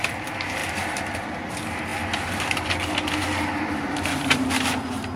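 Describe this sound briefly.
Clear plastic packaging crinkling and rustling as a folded fabric wind balloon is slid back into its sleeve, with many small ticks throughout.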